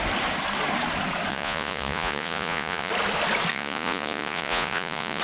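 Steady rushing of a shallow creek flowing over riffles, with a faint low hum underneath.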